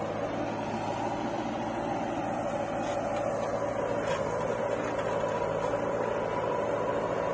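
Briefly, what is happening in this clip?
Diesel engines of a John Deere tractor pulling a loaded trolley and a JCB 3DX backhoe loader running steadily.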